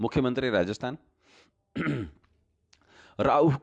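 Speech only: a man talking in Hindi in short phrases with pauses between them.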